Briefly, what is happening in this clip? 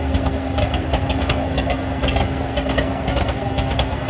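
Piston engine and propeller of a single-engine floatplane taxiing on the water at low power, a steady drone.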